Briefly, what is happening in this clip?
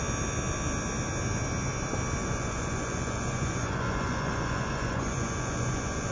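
Small liquid-circulation pump running with a steady hum.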